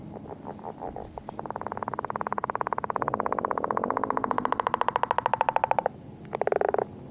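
Northern leopard frog giving its snore-like breeding call: a long rattle of rapid pulses that grows louder for several seconds and breaks off suddenly, followed by two short croaks.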